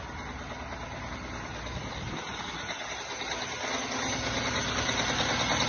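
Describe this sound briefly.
Semi truck's diesel engine idling steadily, heard up close in the open engine bay.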